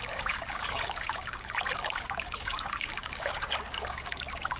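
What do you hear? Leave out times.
Steady trickling and splashing of running water, like a small stream, with no break.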